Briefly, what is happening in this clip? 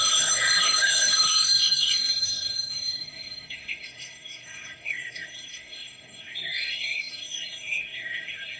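Small birds chirping and singing faintly throughout.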